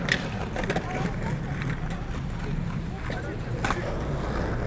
skaters at Praça da Batalha, porto